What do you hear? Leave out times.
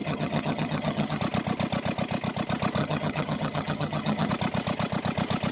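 Kubota two-cylinder diesel engine idling steadily with a fast, even firing beat, its valve tappet clearances freshly set in a tune-up.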